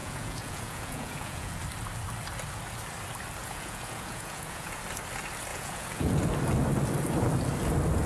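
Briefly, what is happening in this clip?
Heavy rain falling with deep rolling thunder. The rumble eases off.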